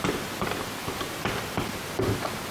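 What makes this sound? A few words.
oil pastel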